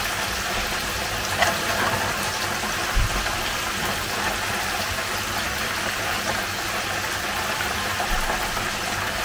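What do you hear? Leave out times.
Hot oil frying with a steady bubbling hiss. A few soft knocks of food and small dishes set down on a wooden worktop.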